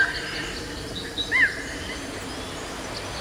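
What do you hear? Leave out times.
Birdsong ambience: several birds chirping and calling over a soft steady hiss.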